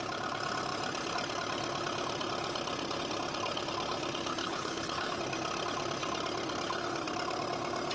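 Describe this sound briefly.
1954 Ferguson TED-20 tractor's four-cylinder TVO engine running steadily under load, pulling a two-furrow plough through the soil, heard from the driver's seat.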